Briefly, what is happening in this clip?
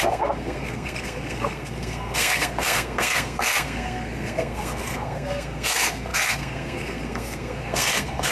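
A styrofoam disc being rubbed against a concrete floor to round off its edge.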